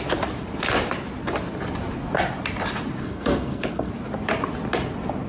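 A hand rummaging inside a paper shopping bag of snack packets: irregular rustling and crackling of paper and wrappers, with sharper crackles about a second in and again near the middle.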